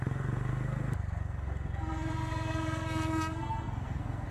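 Horn of an approaching train sounding one steady blast of about a second and a half, starting about two seconds in, over a low engine rumble.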